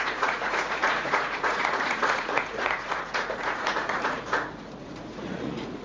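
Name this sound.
applause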